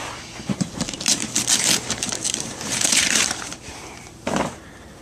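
Paper gift wrapping being crinkled and torn by hand as a present is unwrapped, in several quick spells of rustling and ripping.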